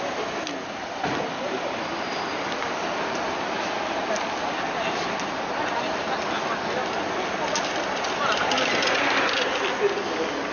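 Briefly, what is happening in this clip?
Street ambience: a steady background of traffic and indistinct voices.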